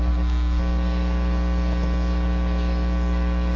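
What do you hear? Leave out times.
Steady electrical mains hum: a constant low buzz with many overtones, unchanging throughout.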